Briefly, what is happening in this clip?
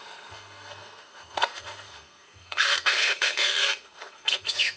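X-Acto hobby knife cutting through a foam sheet with scratchy strokes.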